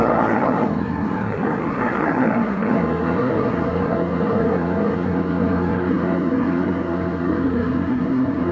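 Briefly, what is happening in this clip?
ATV engine running under throttle on a snowy trail, a steady drone.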